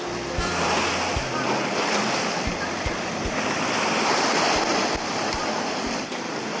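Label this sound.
ocean waves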